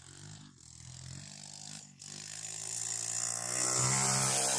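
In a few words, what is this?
pit bike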